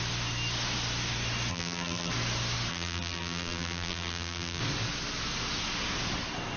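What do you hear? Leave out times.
High-pressure wand at a self-serve car wash spraying water onto a car's wheel and body: a loud, steady hiss of spray over a steady low hum.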